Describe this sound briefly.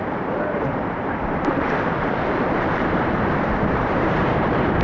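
Whitewater rapids rushing and churning close around a kayak in a steady, loud wash of water noise.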